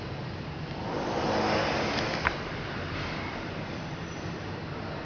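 Road traffic: a vehicle passes, its noise swelling and fading over about two seconds, over a steady low rumble, with one sharp click near the end of the pass.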